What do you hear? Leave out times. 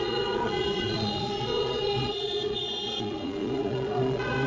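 Many car horns honking at once in long, overlapping blasts of different pitches from a slow-moving convoy of cars.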